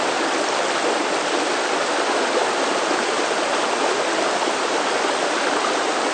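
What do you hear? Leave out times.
Shallow rocky stream running over rounded stones in small riffles: a steady, even rush of water.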